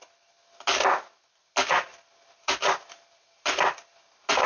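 Chef's knife slicing a leek into thin rounds on a plastic cutting board, about one cut a second. Each stroke is a short double knock as the blade goes through the leek and taps the board.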